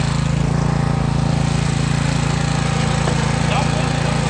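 Rear-tine rototiller's small gasoline engine running steadily at a constant speed.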